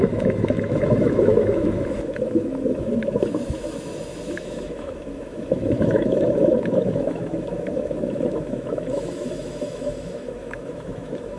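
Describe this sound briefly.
Scuba diver breathing through a regulator underwater.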